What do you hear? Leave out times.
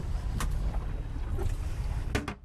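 Wind rumbling on the microphone aboard a small boat at sea.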